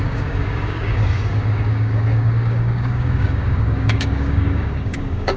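Mercedes-Benz Actros truck's engine and tyre noise heard from inside the cab, a steady low drone that grows a little louder about one and a half seconds in. A few sharp clicks come near the end.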